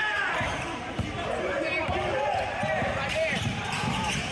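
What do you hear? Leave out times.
A basketball dribbled on a hardwood gym floor during play, with voices calling out over it in a large gym.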